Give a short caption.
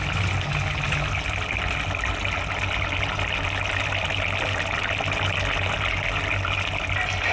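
Coconut-milk vegetable stew (sayur lodeh) simmering and bubbling in a pot while a wooden spatula stirs it.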